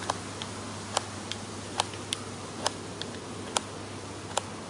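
Carving knife taking short slicing cuts off a wooden spoon in a chest lever grip, with hands levering apart in front of the chest. Each stroke makes a crisp click, about ten of them, irregularly spaced at roughly two a second.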